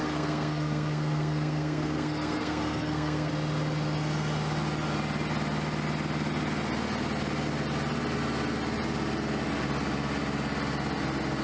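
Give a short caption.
Woodchuck WC12A chipper's Deutz four-cylinder diesel engine running steadily.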